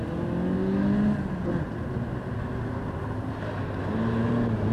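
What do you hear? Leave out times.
A car's engine driven hard, revving up and dropping back again and again as it accelerates and slows through a tight cone course, its pitch rising and falling with each burst.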